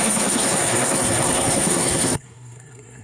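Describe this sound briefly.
A real helicopter in flight: fast rotor-blade chop over a steady high turbine whine.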